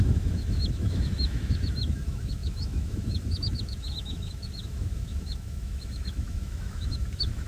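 Small birds chirping: many short, high chirps in irregular runs, over a steady low rumble.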